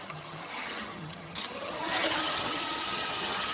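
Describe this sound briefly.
Cordless drill boring through a plastic number plate into the scooter's plastic rear bodywork.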